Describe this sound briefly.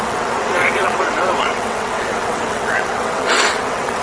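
A honeybee swarm in flight: the steady buzzing hum of thousands of bees in the air as the colony swarms.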